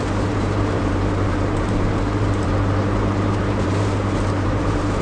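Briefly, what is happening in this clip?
Steady electrical hum and hiss of background noise, with a few faint clicks.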